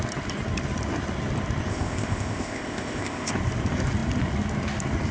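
Log fire burning, with scattered sharp crackles and pops over a low rumble.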